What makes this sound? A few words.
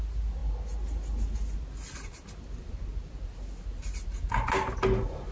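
paintbrush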